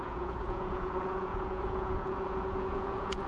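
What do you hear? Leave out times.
Fat-tire e-bike under way.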